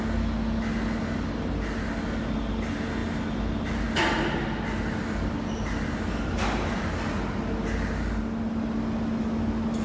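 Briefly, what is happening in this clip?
Steady drone and hum of a ferry's enclosed train deck while the bow door closes.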